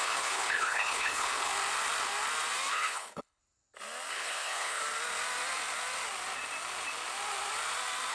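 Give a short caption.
Wild Badger Power 40-volt cordless electric chainsaw cutting through a log, its motor whine dipping and recovering as the chain works in the wood.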